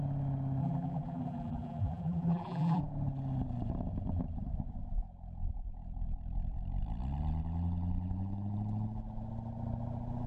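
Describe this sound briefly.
Chevrolet Corvette V8 through its stock NPP exhaust.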